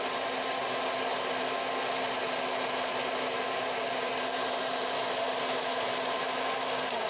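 Electric mixer grinder (mixie) running steadily at full speed, grinding a thick green chutney in its jar. About seven seconds in it is switched off and its motor winds down.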